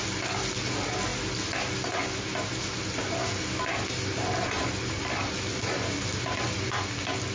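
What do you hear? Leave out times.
Chopped onions sizzling steadily in hot oil in a frying pan.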